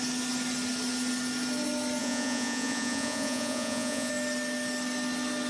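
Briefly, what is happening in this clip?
A CNC router's 6 kW water-cooled spindle milling through 3 mm aluminium sheet: a loud steady whine under harsh cutting noise.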